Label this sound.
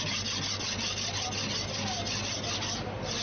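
cleaver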